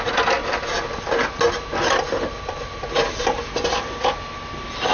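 Sheet-aluminium shield cover being handled and seated over a multimeter's circuit board: scattered light clicks and taps of metal with soft rubbing, about half a dozen sharp knocks in all.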